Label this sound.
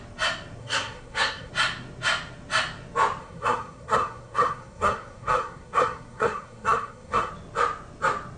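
breathing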